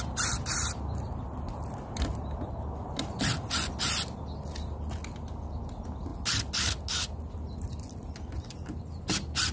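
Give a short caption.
A yellow DeWalt cordless drill-driver backing out the 1/4-inch hex screws that fasten a skylight to its roof curb.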